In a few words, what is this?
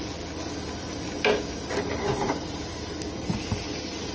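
frying pan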